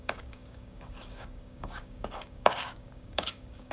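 A few light, irregular taps and clicks with brief rustles, the loudest a little past the middle, over a faint steady hum.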